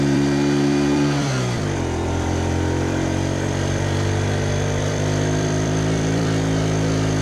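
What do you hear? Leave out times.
Small step-through motorbike's single-cylinder engine pulling uphill, its revs dropping sharply several times.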